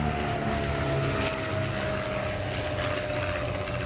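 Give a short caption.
Twin de Havilland Gipsy Six piston engines of a DH.88 Comet racer running in a fly-past.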